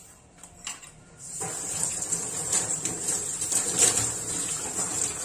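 Kitchen tap turned on about one and a half seconds in, water running steadily into the sink as dishes are washed, with a few light clinks of the dishes.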